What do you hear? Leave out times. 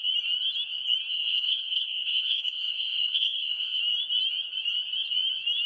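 A dense chorus of many frogs calling at once, a high-pitched continuous trilling that holds steady without pause.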